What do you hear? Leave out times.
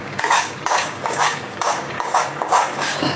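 Perforated metal spatula stirring a thick mix of grated carrots and khoa in a metal pan, knocking and scraping against the pan at irregular intervals.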